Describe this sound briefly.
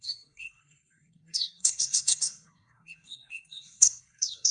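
Caged male kolibri ninja (a sunbird) singing continuously.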